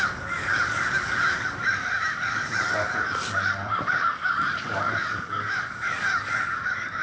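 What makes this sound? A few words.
crow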